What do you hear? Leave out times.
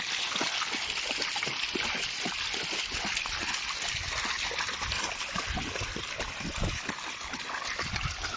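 A small stream running steadily.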